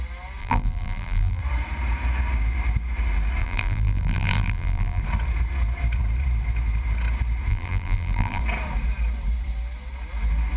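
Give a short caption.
1991 Range Rover Classic's V8 engine running as the truck drives slowly over a rocky dirt trail, heard as a steady low rumble with occasional knocks from the vehicle over the rocks.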